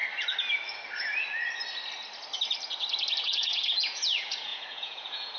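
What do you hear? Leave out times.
Several songbirds singing and calling.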